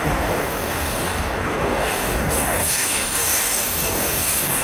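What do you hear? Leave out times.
Freight train of autorack cars rolling past close by: a steady rumble of wheels on rail, with brief high-pitched wheel squeals coming and going.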